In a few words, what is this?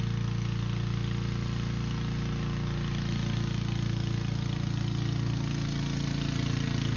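lawn mower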